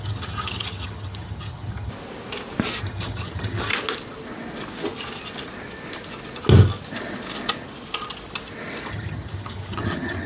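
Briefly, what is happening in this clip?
A heavily rusted WWII German M42 steel helmet handled in gloved hands: scattered taps, scrapes and rustling of metal and rust.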